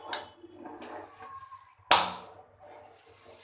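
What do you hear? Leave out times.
Water boiling in an aluminium pot and sloshing as a metal spoon stirs it while pounded pearl millet is poured in by hand.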